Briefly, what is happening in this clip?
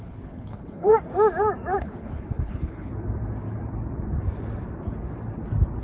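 A coyote barking.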